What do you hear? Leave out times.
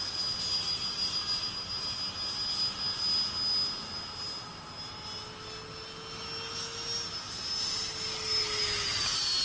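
Electric ducted-fan motor of a radio-controlled model jet, flying overhead.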